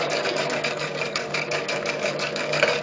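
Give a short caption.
Necchi Lydia 544 electric sewing machine sewing at speed through thick layers of denim: a steady motor hum under a rapid, even needle clatter.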